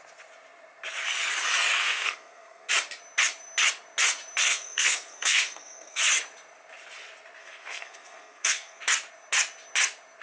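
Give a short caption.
Freshly sharpened kitchen knife slicing through paper.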